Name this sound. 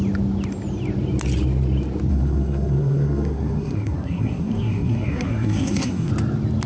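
engine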